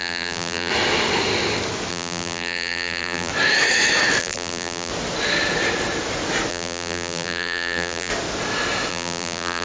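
A person breathing and sniffing audibly, about six short breaths through the nose and mouth, with a single small click a little past the middle.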